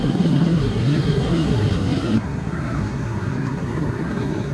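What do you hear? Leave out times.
Steady, loud rumble of vehicle engines with a few short, high beeps like horns. The background changes abruptly several times.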